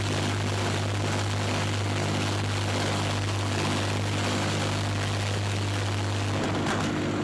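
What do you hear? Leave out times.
Rolls-Royce Merlin V12 aero engine running on its test stand with the propeller turning.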